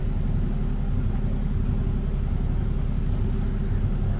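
Canal trip boat's inboard engine running steadily at slow cruising speed, a low even hum.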